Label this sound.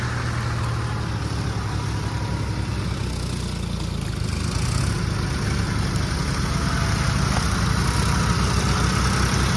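tractor engine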